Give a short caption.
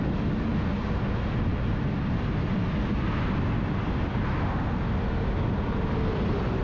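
Motorbike engine running while riding along at a steady pace, with a faint whine that drifts slowly in pitch. Wind rushes over the helmet- or bike-mounted microphone throughout.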